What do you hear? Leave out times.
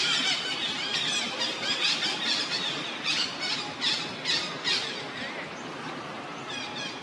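A young macaque squealing.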